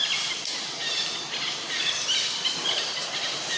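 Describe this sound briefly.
Outdoor tree-canopy ambience: small birds chirping over and over above a steady high hiss.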